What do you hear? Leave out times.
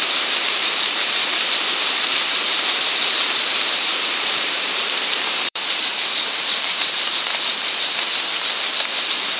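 Steady heavy rain, an even hiss with a fine patter of drops.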